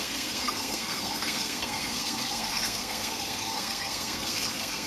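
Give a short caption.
Steady bubbling and splashing of water from an aquarium's aeration.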